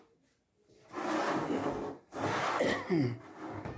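Two breathy, cough-like bursts from a person, the second ending in a falling voiced sound. A single sharp click comes just before the second burst trails off, from a wooden carrom piece set down on the board.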